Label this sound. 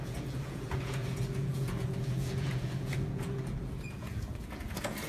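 hum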